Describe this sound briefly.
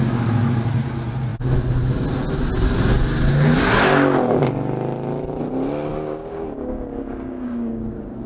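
2017 Dodge Charger R/T's HEMI V8 accelerating and revving past the camera.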